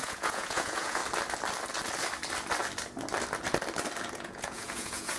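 Plastic packet of poppy seeds crinkling and rustling as it is handled and opened, a continuous crackle of small clicks.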